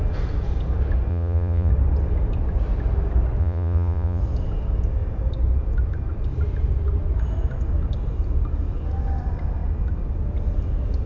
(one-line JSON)
{"title": "Saint-Josse-ten-Noode, Belgium - A dripping tap", "date": "2013-06-19 15:00:00", "description": "At the end of the big glasshouse, just above one of the nice indoors pools, there is a dripping tap. So nice to listen to a tiny sound in this place full of massive sounds. Recorded just with EDIROL R-09.", "latitude": "50.86", "longitude": "4.37", "altitude": "49", "timezone": "Europe/Brussels"}